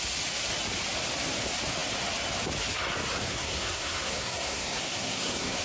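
Strong storm wind with driving rain buffeting the microphone: a steady rushing roar, with a couple of louder gusts about three seconds in.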